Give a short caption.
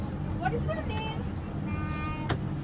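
Steady low rumble of a stationary vehicle's engine idling, with a small child's high voice calling out and vocalizing several times over it.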